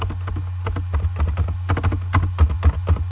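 Computer keyboard keys being typed, a quick, irregular run of clicks as text is spaced and aligned in a code editor, over a steady low hum.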